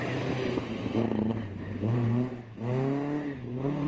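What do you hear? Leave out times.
Rally car engines run hard through the gears, the pitch climbing and dropping back at each shift.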